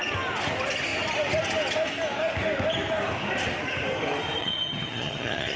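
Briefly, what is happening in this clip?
Basketball being dribbled on a hardwood gym floor during a game, with voices of players and onlookers echoing in a large hall.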